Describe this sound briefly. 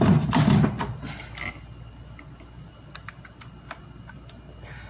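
Plastic food-processor bowl clattering as it is handled.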